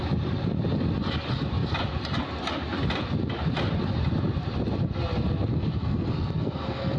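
Hitachi hydraulic excavator's diesel engine running under load while it swings a bucket of earth fill over a dump truck and unloads it, with scattered short knocks and rattles as the load drops into the steel bed.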